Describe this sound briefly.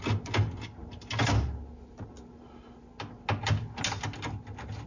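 Irregular clicks, taps and knocks of the Technics RS-BX707 cassette deck's plastic and metal parts being handled during disassembly, with a few sharper knocks among lighter clicking and short pauses in between.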